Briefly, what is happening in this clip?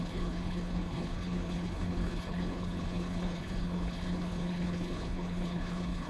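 Outboard motor running at a steady high speed under load, towing a rider, with an even drone. Water rushes in the wake beneath it.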